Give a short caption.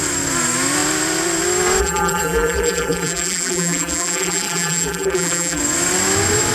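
Electric motors and propellers of an FPV hexacopter, heard from its own onboard camera: a steady whine whose pitch rises and falls continually as the throttle changes.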